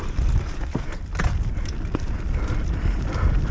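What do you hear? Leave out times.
Enduro mountain bike riding fast down a rocky dirt singletrack, heard from the bike-mounted action camera: a steady rumble of wind on the microphone under a constant rattle of the bike and clatter of the tyres over stones, with many sharp knocks.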